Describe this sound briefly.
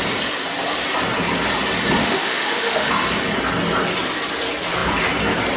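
Water running steadily from a bathtub faucet into the tub.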